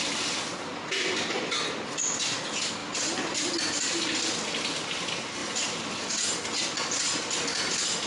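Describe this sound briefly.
Green parakeet's beak pecking at a small fruit in a metal plate: quick irregular taps and clicks of beak on metal.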